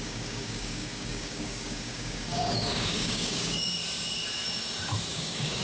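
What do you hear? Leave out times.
DMG Mori DMU 50 CNC mill roughing Monel 400 under flood coolant: a steady hiss of spraying coolant over the machine's running hum.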